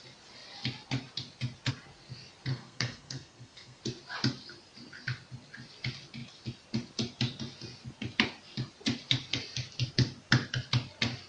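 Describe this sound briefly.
Oiled hands patting and pressing thin msemen dough out across a granite countertop.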